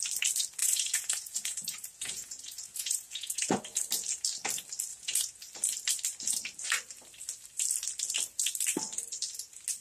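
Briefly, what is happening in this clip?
Chicken legs frying in olive oil in metal sheet pans: a steady sizzle with dense crackling pops of hot oil. A few louder knocks come from tongs against the pans.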